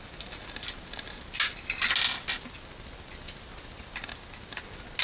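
Small plastic toy accessories handled by hand: a few faint clicks and light rattles, the sharpest about one and a half seconds in.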